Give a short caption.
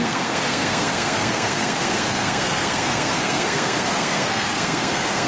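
Waterfall rushing steadily as white water cascades over wide, low rock steps into a pool.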